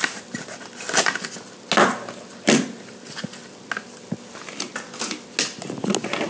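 A small cardboard box and the plastic bag inside it being opened and handled: scattered clicks and crinkles, with two louder snaps about one and a half and two and a half seconds in and a swelling rustle near the end.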